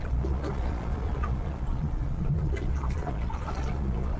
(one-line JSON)
{"title": "Platanias, Crete, amongst stones of the marina", "date": "2019-04-18 20:45:00", "description": "mics amongst the stones", "latitude": "35.52", "longitude": "23.91", "altitude": "1", "timezone": "Europe/Athens"}